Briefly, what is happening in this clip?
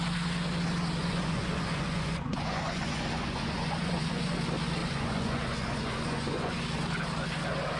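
Pressure washer running, its motor droning steadily under the hiss of the high-pressure water jet hitting the car's bodywork.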